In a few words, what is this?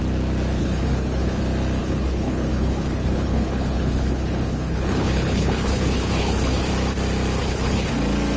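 excavator engine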